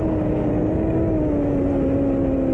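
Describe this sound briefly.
Motors and propellers of a Chimera 7 long-range FPV quadcopter in flight: a steady whine over a rushing noise.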